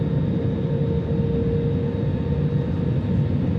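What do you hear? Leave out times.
Jet airliner cabin noise on final approach: a steady rumble of engines and airflow with a steady whine that wavers slightly in pitch.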